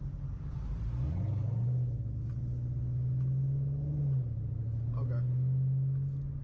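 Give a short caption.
Chrysler 300's engine and exhaust heard from inside the cabin while driving.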